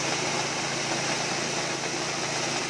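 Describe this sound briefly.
Small single-cylinder petrol engine running at a steady speed, driving a portable huller that is stripping the husks from dry coffee cherries.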